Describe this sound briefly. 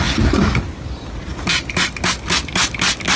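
Hand trigger spray bottle misting water onto plant leaves.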